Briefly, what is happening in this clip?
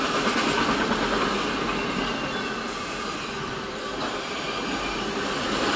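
A freight train of autorack cars rolling past at close range, heard from inside a car: a steady rumble and clatter of steel wheels on the rails.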